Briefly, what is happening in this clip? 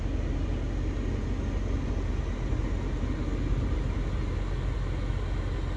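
GMC Sierra pickup idling, heard from inside the cab as a steady low rumble.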